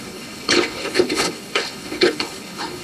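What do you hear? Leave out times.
Plastic clicks and knocks from a Nicer Dicer-type vegetable chopper being handled while slices of pickled cucumber are laid on its cutting grid.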